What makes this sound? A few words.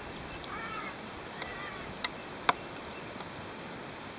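goat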